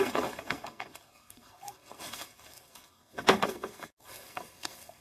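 Irregular knocks and scraping, with a few short chicken calls in between.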